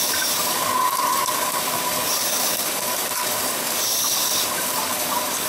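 Midnight parrotfish biting at the reef with its beak underwater: faint short crunches and scrapes, the sharpest about three seconds in, over a low hiss with scattered clicks and a faint steady hum.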